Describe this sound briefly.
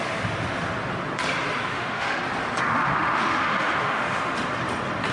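Ice hockey arena sound of a game in play: skates on the ice and the echoing hall, with a few sharp clacks of sticks and puck.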